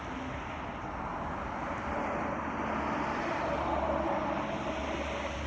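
A distant passing vehicle: steady engine noise that swells gradually, is loudest about three and a half seconds in, then fades.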